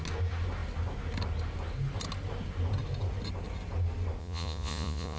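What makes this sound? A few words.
brass piece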